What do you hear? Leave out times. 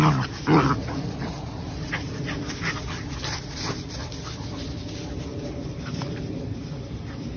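Golden retriever puppies play-wrestling.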